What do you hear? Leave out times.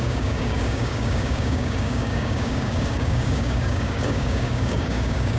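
Steady low rumble of the Skyway automated people-mover tram running along its elevated guideway, heard from inside the car.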